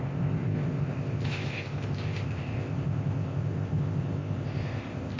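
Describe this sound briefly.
Steady low hum of a running household appliance.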